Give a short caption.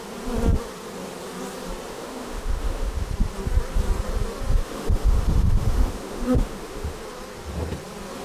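Steady buzzing of a crowd of honeybees at the hive entrance as foragers fly in and land. Single bees pass loudly close by now and then, and a low, uneven rumble comes and goes beneath the buzz.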